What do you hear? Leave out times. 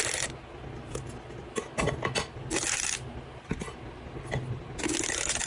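A spring-loaded metal scoop working through thick white cake batter and dropping it into paper liners in a metal muffin tin.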